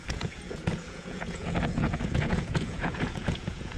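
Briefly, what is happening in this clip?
Mountain bike descending a rough dirt trail: tyre rumble with frequent knocks and rattles over the bumps, and wind on the microphone.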